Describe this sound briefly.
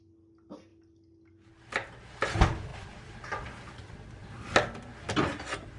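Kitchen knife chopping a zucchini on a stainless steel cutting board.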